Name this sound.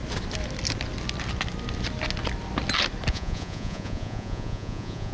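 handling noise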